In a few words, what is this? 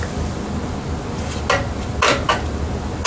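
screwdriver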